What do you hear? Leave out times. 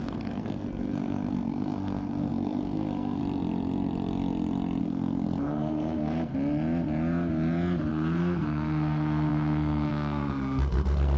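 Long-tail boat engine running, its pitch dropping and rising in steps several times as the throttle changes.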